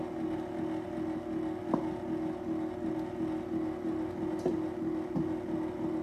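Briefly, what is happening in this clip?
Electric stand mixer running steadily on its lowest 'stir' speed, an even motor hum, mixing a cup of flour into pound cake batter. A few light ticks come through over the hum.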